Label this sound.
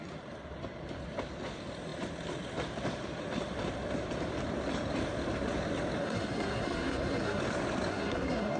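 diesel railcar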